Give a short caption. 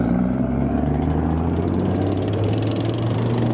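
Tracked armoured vehicles driving past with their diesel engines running.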